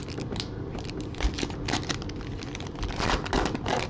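Foil wrapper of a trading-card pack being torn open by hand and crinkling as the stack of cards is pulled out. It makes irregular crackles and rustles, loudest a little after three seconds in.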